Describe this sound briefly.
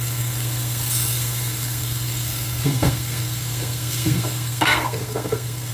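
Metal spatula stirring shredded banana heart in coconut milk in an aluminium wok, the food sizzling, over a steady low hum.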